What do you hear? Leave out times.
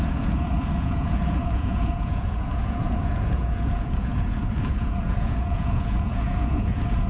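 Wind buffeting the microphone of a handlebar-mounted GoPro on a road bike riding at about 37 km/h, over the rolling of Roval Rapide CLX50 carbon wheels on asphalt. A steady hum sits above the noise.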